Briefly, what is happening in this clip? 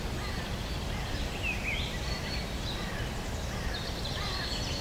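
Outdoor ambience.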